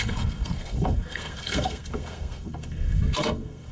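Water splashing and lapping against the side of a small fishing boat as a small bass is pulled from the water and landed by hand, over a steady low hum. Several short knocks, the loudest about three seconds in.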